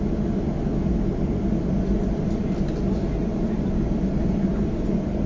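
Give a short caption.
Airliner cabin noise while taxiing: a steady low rumble of the jet engines at taxi power and the aircraft rolling along the taxiway, with a few faint clicks.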